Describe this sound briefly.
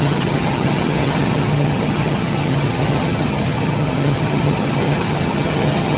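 Steady flight-deck noise of an Airbus A320 on final approach: an even rush of airflow and cockpit ventilation over a constant low hum.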